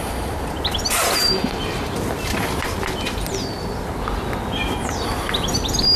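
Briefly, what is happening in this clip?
Hands screwing together the plastic connectors of an LED light-strip cable and handling the cable: two brief rustles and a few small clicks. Small birds chirp faintly in the background.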